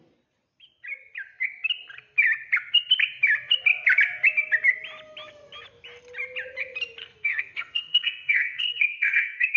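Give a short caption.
Yellow-vented bulbul singing.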